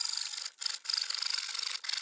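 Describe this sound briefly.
Hand saw cutting across a laminate flooring plank.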